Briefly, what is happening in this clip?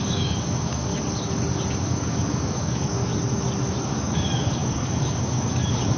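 Outdoor ambience: a steady high insect drone, low wind rumble on the microphone, and scattered short bird chirps.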